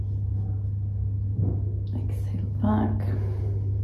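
A woman breathing audibly, with a breathy, partly voiced exhale about three seconds in, over a steady low hum.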